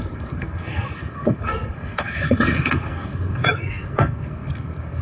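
Large kitchen knife slicing a cooked pork loin in an aluminium foil pan, with a few sharp knocks and clinks of the blade against the pan and the wooden board and a short rustle in between. The loudest knock comes a little past four seconds in.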